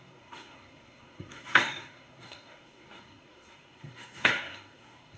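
Knife splitting lemongrass on a wooden cutting board: a few light taps and two louder knocks of the blade on the board, about two and a half seconds apart.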